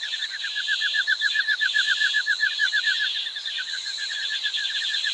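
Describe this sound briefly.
Tropical forest ambience.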